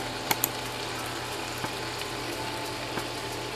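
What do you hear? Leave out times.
Chopped meat sizzling gently in cream in a ceramic-coated frying pan, a steady frying hiss, with three sharp clicks against the pan.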